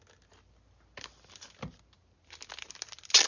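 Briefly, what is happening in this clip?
Scattered sharp clicks and taps.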